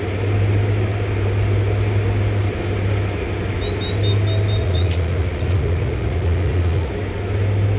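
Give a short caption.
An old pickup truck's engine idling with a steady low hum.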